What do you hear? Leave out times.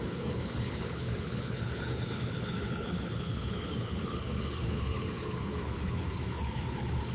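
Kawasaki subway car's Alstom OptONIX IGBT-VVVF traction inverter whining in several tones that fall slowly in pitch as the train slows, over a steady rumble of wheels on rail.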